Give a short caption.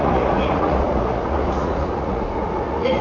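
Onboard sound of a JR East E235 series motor car: the traction inverter and motors whine in a steady high tone, with several tones rising in pitch as the train accelerates.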